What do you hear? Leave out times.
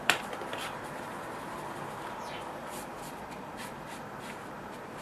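Flat watercolour brush dragged across paper, a faint scratchy brushing.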